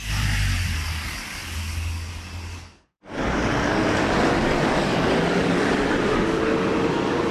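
Urban traffic noise from passing vehicles: a heavy low rumble for about three seconds, then a sudden cut, then a steady traffic hum with a faint, slowly rising whine, fading near the end.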